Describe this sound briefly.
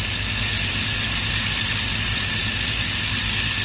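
Avro Lancaster's Merlin V12 piston engines running steadily on the ground, a low even drone with no change in pitch.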